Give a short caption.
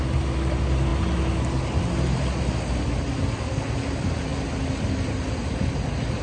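Boat engine running steadily at low speed, a low hum with water noise along the hull.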